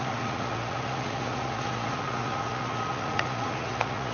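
A steady low hum with a faint high steady tone over it, and two small clicks near the end.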